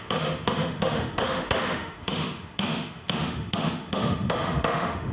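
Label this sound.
hammer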